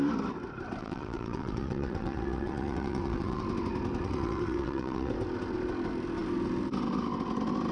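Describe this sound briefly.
Honda CR250 two-stroke dirt bike engine being ridden hard, its revs climbing and dropping over and over as the throttle is worked.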